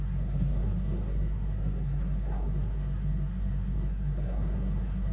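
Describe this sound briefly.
Steady electrical mains hum from the sound system, unchanging throughout, with faint voices murmuring in the background.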